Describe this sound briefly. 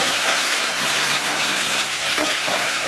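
Chicken and potato pieces sizzling steadily in a thick masala in a nonstick kadai, while a wooden spatula stirs and scrapes them with small irregular clicks.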